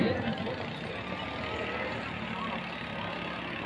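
Crowd of spectators chattering, with a steady low hum underneath; a man's loud voice trails off just after the start.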